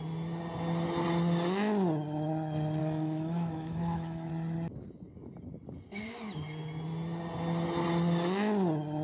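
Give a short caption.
Rally car engine at high, steady revs, with a couple of brief rises and falls in pitch.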